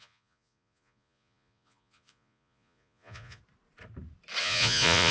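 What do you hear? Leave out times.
Cordless impact driver driving screws into wood: several short bursts.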